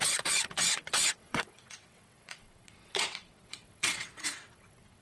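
A cordless driver run in short bursts of a second or less, spinning out the valve body bolts on a GM 4L80E transmission, several in a row in the first second and a half. After that come scattered metal clicks and a couple more short bursts about three and four seconds in, as the valve body hardware is handled.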